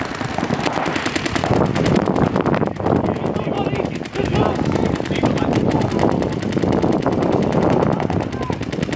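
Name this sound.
paintball marker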